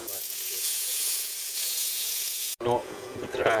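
A steady high hiss lasting about two and a half seconds, cut off abruptly, followed by a voice and laughter.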